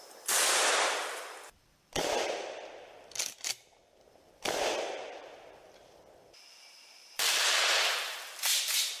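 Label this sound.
shotgun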